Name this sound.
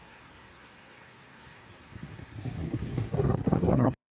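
wind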